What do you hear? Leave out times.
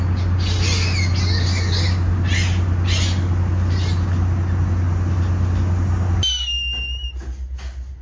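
Young cattle egrets squawking, many short harsh calls overlapping over a steady low hum.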